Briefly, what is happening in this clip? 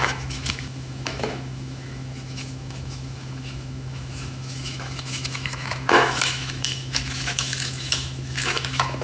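Handling noise from slime toppings and a small plastic toy chest: a few sharp plastic clicks.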